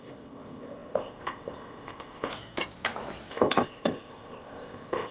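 Glassware and utensils clinking and knocking on a café counter as drinks are made: a scatter of short, sharp clinks, a cluster of them a little past halfway being the loudest.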